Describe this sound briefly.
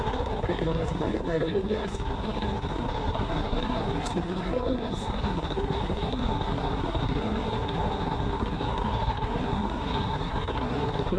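Passenger train running along the track, heard from inside the coach: a loud, steady rumble of wheels on rail with a steady hum over it.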